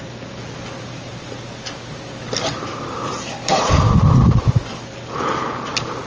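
Plastic Lego bricks clicking and knocking as hands fit a piece onto a built AT-ST model, a few sharp separate clicks with a duller burst of handling about halfway through.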